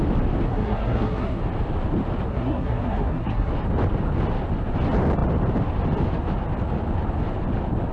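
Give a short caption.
Loud, steady wind rush on the microphone of a camera riding along on an electric bicycle, with a few brief louder surges.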